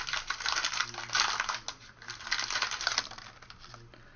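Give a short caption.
A foil trading-card pack wrapper crinkling and tearing as it is ripped open and handled.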